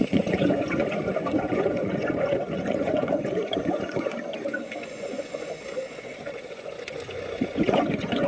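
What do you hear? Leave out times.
Water churning and gurgling, a continuous noisy wash with a few sharp knocks in it.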